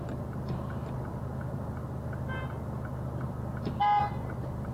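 A car horn sounds one short, loud blast about four seconds in, with a fainter, shorter horn just before it, over the steady low hum of the car waiting in traffic. The honking tells a driver sitting at a red light in a give-way lane to move on.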